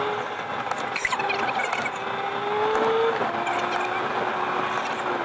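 Car engine heard from inside the cabin, its note rising slowly as the car accelerates and dropping about three and a half seconds in, then easing off near the end. It sits over a steady hiss of tyres on a wet road, with a brief clatter about a second in.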